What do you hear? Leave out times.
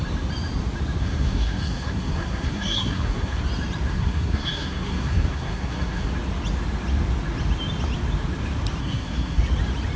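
Wild birds calling.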